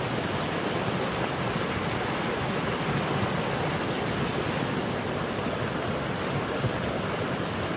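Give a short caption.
Rain-swollen forest creek rushing over small cascades: a steady rush of water.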